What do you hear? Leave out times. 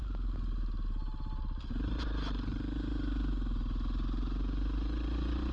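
450cc four-stroke single-cylinder enduro motorcycle being ridden hard off-road, the engine revving up and falling back again and again as the throttle is worked.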